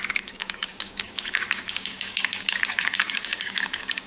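Yellow plastic spoon stirring aloe vera gel in a small plastic jar, clicking rapidly against the jar's sides, several clicks a second, until it stops near the end.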